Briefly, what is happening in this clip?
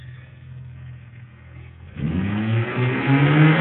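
BMW E32 735i's straight-six revving hard while its tyres squeal on the smooth garage floor, in three bursts.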